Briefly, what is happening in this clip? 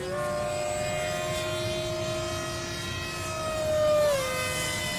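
Radio-controlled model airplane's propeller and motor whining overhead.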